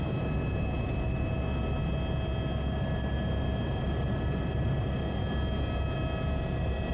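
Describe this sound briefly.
Tour helicopter's turbine engine and rotor running, heard from inside the cabin: a steady loud rumble under a high whine of several steady tones.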